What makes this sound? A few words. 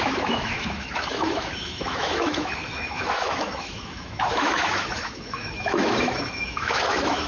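wading footsteps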